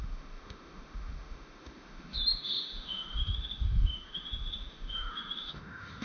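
A small songbird singing short, high, trilled phrases several times over. Low rumbling bumps on the microphone come at the start and around the middle, and there is a single sharp tick near the end.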